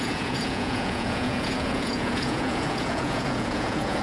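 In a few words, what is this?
train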